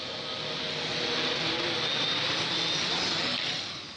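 Homemade Arduino quadcopter's motors and propellers whirring in flight, growing steadily louder over a few seconds, then falling away near the end after a short click.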